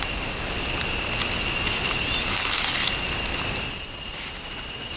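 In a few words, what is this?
insect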